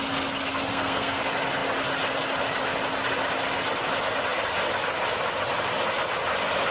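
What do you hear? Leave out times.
New Holland CR8.80 combine harvester running under load while harvesting corn: a loud, steady engine and machinery drone.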